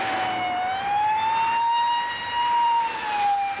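Japanese police patrol car's siren wailing: one long tone that rises slowly in the first second and a half, holds, then falls back a little after about three seconds.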